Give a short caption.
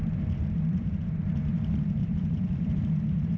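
Heavy wind rumble on the microphone over the electric motor of a Carbon-Z Cessna 150 model airplane in flight.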